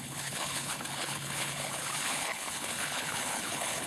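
Crunching and scraping of a manual wheelchair's wheels and front ski runners pushed through slush and icy snow, with irregular louder crunches about every half second to second, likely including footsteps. A low hum runs under the first half.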